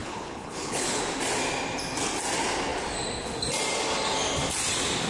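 Squash rally: a series of sharp hits as the ball is struck by rackets and hits the walls, with short high squeaks of court shoes on the wooden floor.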